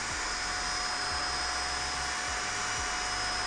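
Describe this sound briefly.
OPOLAR cordless mini vacuum running on its low suction setting, a steady high whine over an even rush of air as it sucks up loose salt from a desk.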